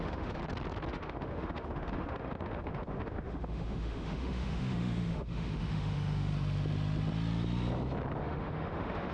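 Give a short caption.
Yamaha MT-09 Tracer's three-cylinder engine running under way, with wind rushing over the microphone.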